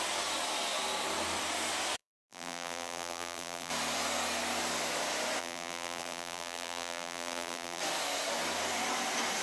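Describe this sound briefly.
Electric sander running steadily as it sands an old solid-wood parquet floor, a loud continuous grinding whir.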